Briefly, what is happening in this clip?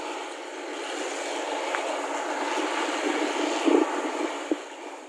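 New Holland combine harvester running as it cuts and threshes rice: a steady engine and machinery drone that swells and fades.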